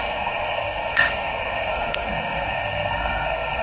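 Three faint, sharp clicks over a steady low hiss: one right at the start, one about a second in and one about two seconds in.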